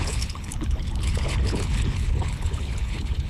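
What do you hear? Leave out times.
Wind rumbling on the microphone, with water splashing and rustling as a hooked fish is reeled to the bank and landed.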